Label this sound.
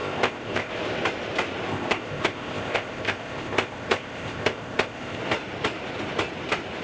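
freight train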